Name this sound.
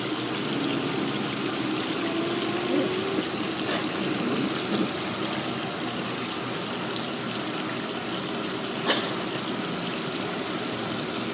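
outdoor ambience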